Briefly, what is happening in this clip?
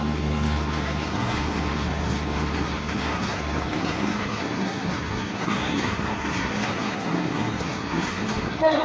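Bangladesh Railway passenger coaches rolling slowly along the tracks: a steady rumble with wheels clicking over rail joints under a low engine drone.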